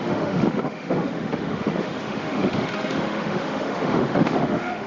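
A large outdoor crowd chattering: a steady hubbub of many voices.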